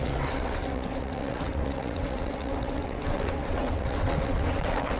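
Bicycle rolling along a brick-paved path: steady tyre rumble with wind on the microphone, and a few short knocks and rattles from the bike about four to five seconds in.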